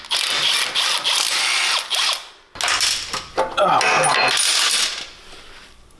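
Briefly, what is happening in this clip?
A wrench and ratchet working the exhaust mounting bolts loose on a mini bike engine: a run of rapid metallic clicking and clinking.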